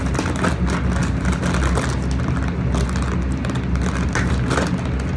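A small cube being wiped down by hand with a wet wipe: scratchy rustling and scattered small clicks, with one sharper click about four seconds in.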